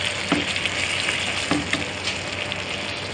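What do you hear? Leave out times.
Chicken and capsicum in tomato sauce sizzling in a pan while a spoon stirs them, with irregular scrapes and taps against the pan.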